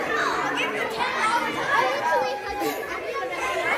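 Many children chattering and talking over one another at once, an excited crowd of young voices.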